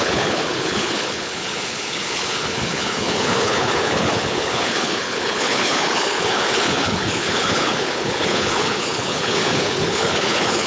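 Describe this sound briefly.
Container freight train wagons running past close by, a loud rumble with a rapid, uneven clatter of wheels over the rails.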